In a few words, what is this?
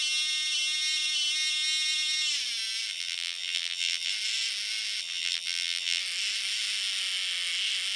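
model engine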